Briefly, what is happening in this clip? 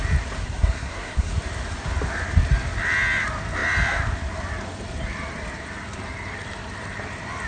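A bird calling in the background.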